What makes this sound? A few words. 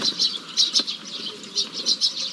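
songbird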